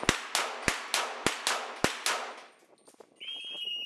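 Rapid pistol fire at steel falling plates: four shots about half a second apart, each followed by the ringing clang of a struck plate. Then a steady high beep about a second long, from about three and a half seconds in.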